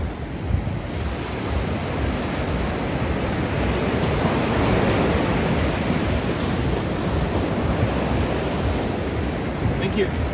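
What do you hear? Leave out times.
Surf breaking and washing up over a sandy shore, with wind gusting on the microphone as a low rumble.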